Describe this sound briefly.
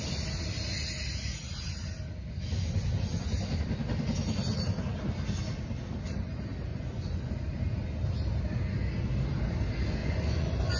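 Double-stack intermodal well cars loaded with shipping containers rolling past: a steady low rumble of steel wheels on rail.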